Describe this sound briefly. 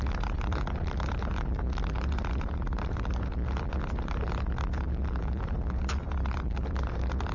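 Land Rover Santana Series III's 2.25-litre four-cylinder diesel engine running under way, heard inside the cab as a loud, steady low drone with constant clatter and rattle.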